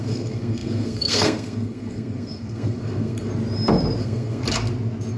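A few sharp knocks and scrapes, three of them standing out, over a steady low hum.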